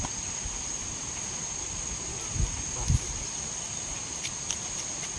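Insects trilling steadily in a single unbroken high-pitched tone, with a couple of low thumps near the middle.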